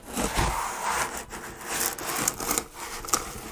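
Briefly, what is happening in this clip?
Packaging being handled as a laptop's shipping box is unpacked: rubbing and scraping of the box and its padding, with irregular knocks.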